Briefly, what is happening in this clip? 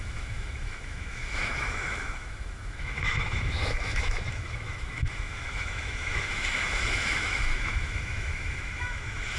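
Small waves washing up the beach at the waterline, with wind rumbling steadily on the microphone.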